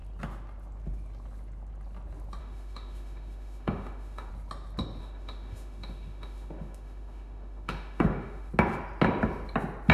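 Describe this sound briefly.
Wooden rolling pin working naan dough on a stainless steel worktop, knocking against the steel with a slight metallic ring. A few scattered knocks come first.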